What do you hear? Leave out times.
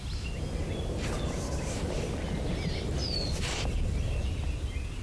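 Outdoor ambience with songbirds calling.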